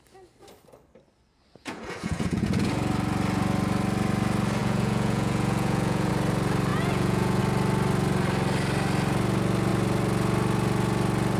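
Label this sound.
lawn mower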